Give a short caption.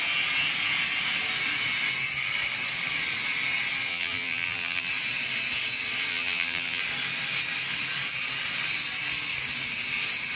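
Electric angle grinder grinding rusty steel, running steadily with no breaks.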